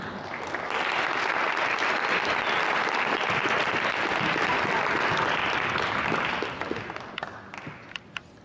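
Audience applause that starts about a second in, holds for several seconds and then dies away, leaving a few last scattered claps near the end.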